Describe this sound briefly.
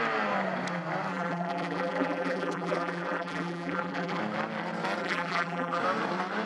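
Engines of several Fiat race cars revving and passing, several at once, their pitch rising and falling as they go by.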